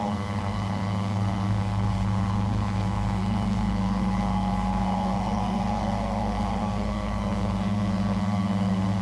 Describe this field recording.
fan on wood, (zoom h2, contact mic)